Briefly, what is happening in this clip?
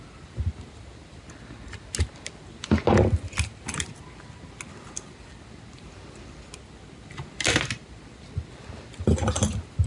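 Small hand tools and tablet parts clicking and tapping at irregular intervals.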